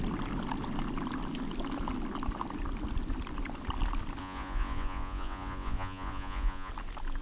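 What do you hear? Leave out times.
Breaking waves heard from under the water: a steady rush of churning water, full of small crackles and pops from air bubbles.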